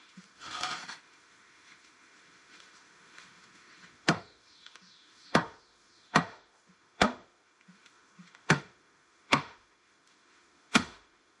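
Wood being struck: about nine sharp knocks at irregular intervals of roughly a second, beginning a little under halfway through, as a wooden post is knocked. A short scraping rustle of wood comes about half a second in.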